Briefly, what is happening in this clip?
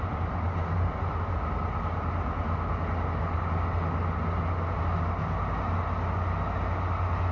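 Inside a moving C-Train light rail car: the steady running noise of the train, a constant low rumble with no distinct knocks or announcements.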